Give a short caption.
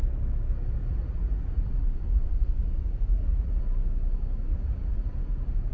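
Steady low rumble of a large ferry's engines and machinery, heard inside the ship's passenger area. A few faint clicks sit on top of it.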